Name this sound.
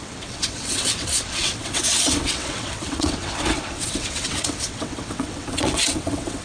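canvas handling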